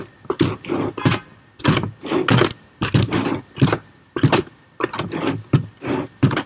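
A hand tool scraping and stirring through tile mortar in a plastic bucket, in repeated short strokes about two a second. The mortar is being hand-mixed, worked off the bottom and sides so that no dry powder is left.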